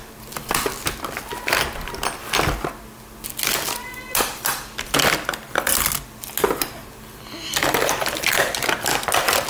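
Small plastic makeup containers clicking and clattering, with rustling, as they are rummaged through by hand: a quick, uneven run of sharp clicks throughout.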